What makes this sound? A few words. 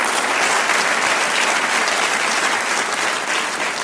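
audience applause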